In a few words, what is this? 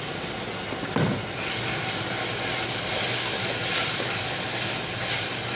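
pot stirring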